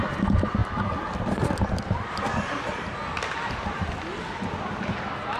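Ice hockey rink sound: a low, steady haze of skating and crowd murmur, broken by a few sharp clicks of sticks on the puck, the clearest about one and a half seconds in.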